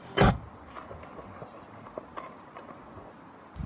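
A single sharp, loud hunting-rifle shot about half a second in.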